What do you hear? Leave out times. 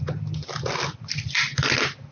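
Upper Deck Artifacts hockey card box and foil packs being handled and opened.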